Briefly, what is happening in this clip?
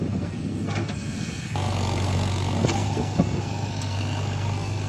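Diesel engines of a JCB backhoe loader and a tractor running steadily while the backhoe digs and loads soil.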